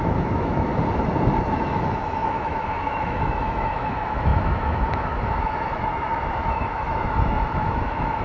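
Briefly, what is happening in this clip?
Freight train of open-top wagons rolling past close by.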